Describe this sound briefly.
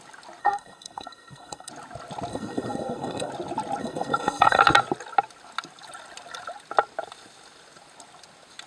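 Underwater sound.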